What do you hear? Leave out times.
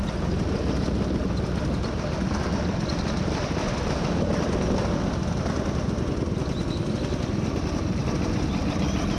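A racing go-kart driving at speed, heard onboard close to the machine: a steady engine and chassis rumble whose loudness hardly changes.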